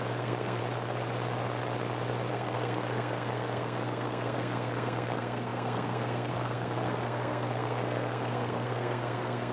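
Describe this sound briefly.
Light propeller plane's engine and propeller running steadily, a constant low drone heard from inside the cabin.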